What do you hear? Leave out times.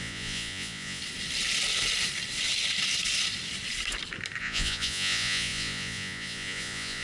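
Skis scraping and hissing over packed snow on a groomed piste, a continuous crunchy hiss that swells louder and softer from moment to moment.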